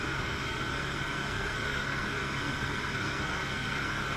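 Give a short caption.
Steady drone of a helicopter in flight, heard from inside the cockpit: an even hiss with a constant hum under it, unchanging throughout.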